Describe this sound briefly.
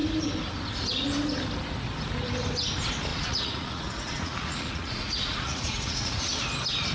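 Doves cooing outdoors, a low note repeated over and over in steady series.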